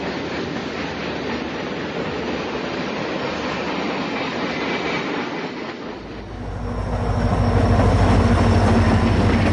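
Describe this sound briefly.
HO scale model freight train running on layout track, a steady rolling rumble of wheels on the rails.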